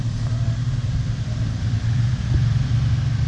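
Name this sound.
car engine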